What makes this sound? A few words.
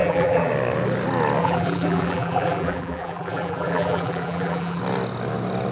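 dirt bike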